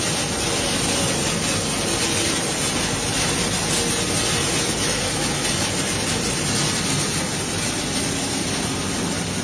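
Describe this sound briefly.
Snack-chip production line machinery running steadily: conveyors and a rotating drum moving and tumbling chips, making a constant mechanical din.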